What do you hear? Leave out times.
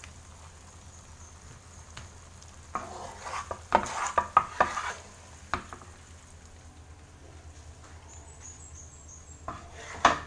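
A wooden spatula scrapes and knocks against a frying pan in short clusters as cooked prawns in tomato sauce are lifted out. Under it.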